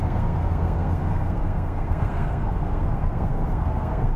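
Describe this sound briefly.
Steady engine and tyre noise heard from inside a Honda Jazz's cabin as it drives slowly round a spiral car park ramp: an even, low rumble with no sharp events.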